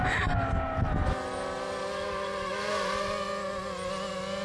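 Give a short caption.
DJI FPV drone's propellers whining, the pitch wavering a little as it flies.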